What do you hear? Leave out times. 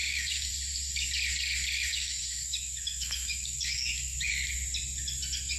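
Swiftlets twittering: a dense, continuous chatter of short high chirps, over a steady high-pitched tone.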